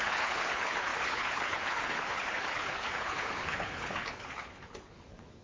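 Tennis crowd applauding, then dying away about four and a half seconds in.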